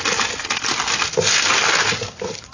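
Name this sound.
paper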